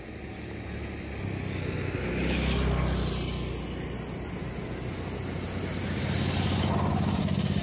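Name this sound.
motor vehicle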